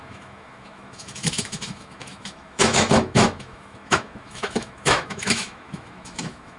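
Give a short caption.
A kitchen tap runs in three short spells into a sink.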